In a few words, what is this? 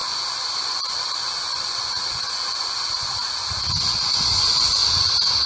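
radio static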